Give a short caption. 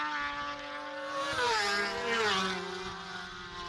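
Racing motorcycles passing one after another at speed. Each engine note climbs through the gears as the bike nears and drops as it goes past.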